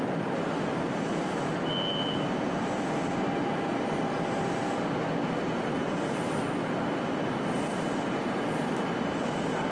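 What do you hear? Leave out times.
Inside a JR Kyushu 303 series EMU motor car standing at a station: a steady, even hum and hiss from the stationary train's onboard equipment.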